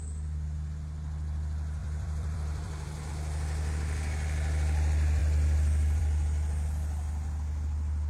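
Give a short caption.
Passenger coaches of a diesel-hauled express train rolling past at close range: a steady rumble of wheels on rail.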